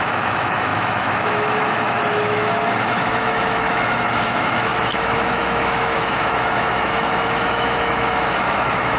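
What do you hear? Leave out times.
International DT466 inline-six turbo diesel of a truck running steadily, with a steady whine over it.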